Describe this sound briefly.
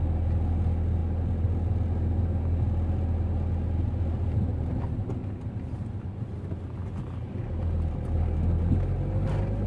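A car being driven, its engine and tyres giving a steady deep rumble, with the engine note rising and falling as the car speeds up and slows. A few brief clicks or knocks break through.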